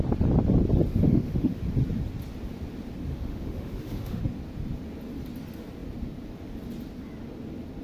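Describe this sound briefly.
Wind buffeting the microphone.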